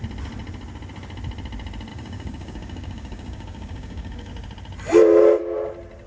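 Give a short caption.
C11 steam locomotive with a low, steady rumble and faint hiss.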